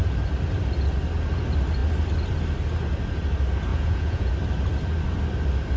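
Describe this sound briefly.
Inside a 2017 IC CE school bus on the move: a steady low engine drone under even road and tyre noise, with a faint steady high whine.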